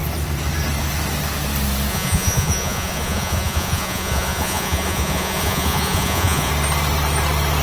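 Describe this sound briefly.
Heavy diesel engine of earthmoving machinery running steadily.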